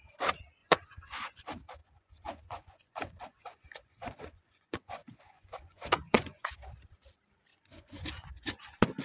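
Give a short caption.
Large knife slicing and shaving the husk off a young coconut: an irregular run of short cuts and scrapes, with a few sharper clicks among them.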